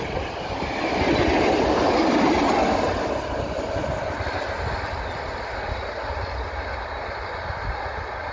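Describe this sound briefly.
SP42 diesel locomotive's engine rumbling louder as it approaches.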